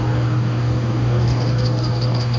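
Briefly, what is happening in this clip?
A steady low hum throughout, with birds chirping over it.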